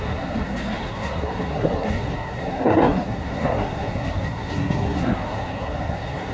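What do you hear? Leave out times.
Electric commuter train running along the track, heard from inside the train: a steady rumble of wheels on rails with occasional sharp clacks over rail joints.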